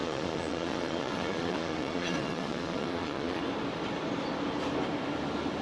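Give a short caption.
A DS special passenger train rolling past: a steady wheel rumble with scattered sharp clicks and knocks.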